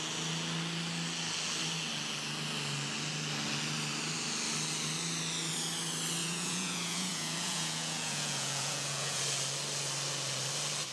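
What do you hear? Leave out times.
Super Farm pulling tractor's turbocharged diesel engine running flat out under load as it drags the weight-transfer sled.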